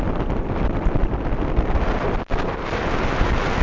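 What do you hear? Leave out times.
Wind buffeting the microphone of a camera on a moving mountain bike, with the tyres rumbling over a gravel forest road. The noise stays loud and even.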